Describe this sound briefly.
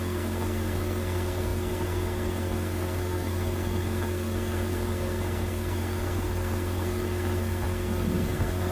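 Steady electrical hum with a faint hiss underneath, unchanging throughout.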